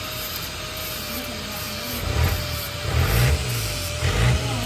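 Fiat 480 Special tractor's diesel engine running over a steady hiss, its revs rising and falling from about two seconds in.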